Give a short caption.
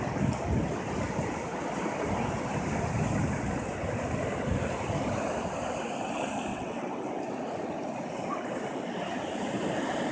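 Ocean surf washing in over the dark lava rocks of the shore.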